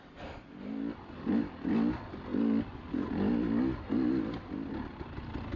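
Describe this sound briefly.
Dirt bike engine starting out quietly.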